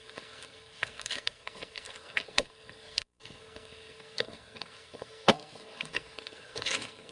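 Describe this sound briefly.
Footsteps and scuffs on rough stone steps, with irregular clicks and knocks from handling the camcorder.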